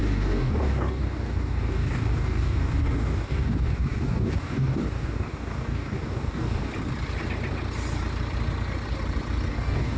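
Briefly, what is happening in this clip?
Diesel engine of a Mecalac 12MX wheeled excavator running steadily.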